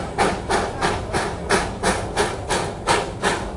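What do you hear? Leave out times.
Darjeeling Himalayan Railway steam locomotive chuffing under load.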